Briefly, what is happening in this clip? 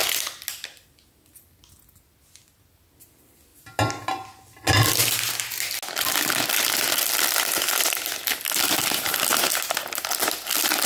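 Foil-lined plastic wrappers of Magnum ice cream bars crinkling and crumpling in the hands as they are handled and peeled open.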